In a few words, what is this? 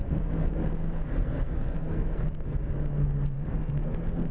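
car engine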